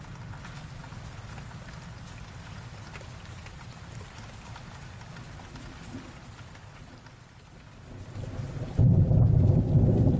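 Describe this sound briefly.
Steady rainfall on tree leaves and foliage.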